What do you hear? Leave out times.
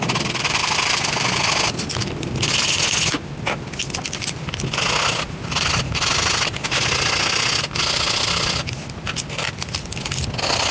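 Hand nail file scraping back and forth across the tips of long artificial nails, in runs of quick strokes broken by short pauses.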